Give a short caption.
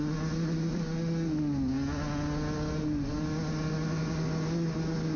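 Honda CR250's 250 cc single-cylinder two-stroke engine running hard under throttle, rising and falling in pitch through gear changes.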